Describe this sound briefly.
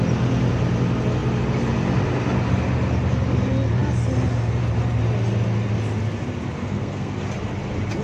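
Bus engine running steadily, heard from the driver's cab.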